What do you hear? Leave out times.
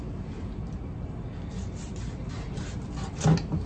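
Chef's knife cutting pork ribs on a wooden cutting board.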